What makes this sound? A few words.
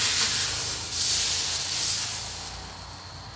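wok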